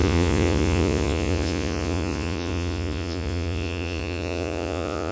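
Loaded heavy truck's diesel engine running as the truck passes and pulls away, its low drone fading. From about three seconds in, a motorcycle's small engine rises in pitch as it accelerates behind the truck.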